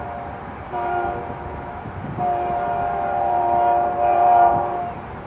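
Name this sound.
train horn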